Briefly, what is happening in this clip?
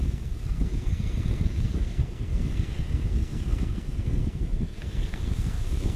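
Wind buffeting a GoPro's microphone as a gravel bike is ridden at speed: a steady, heavy low rumble that flutters rapidly, with the tyres' noise on the gravel road underneath.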